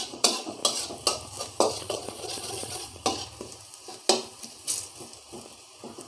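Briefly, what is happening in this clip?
Chopped garlic sizzling in hot oil in a steel wok, with a metal utensil scraping and knocking against the pan in many irregular strokes over a steady hiss. The garlic is being sautéed until golden and fragrant.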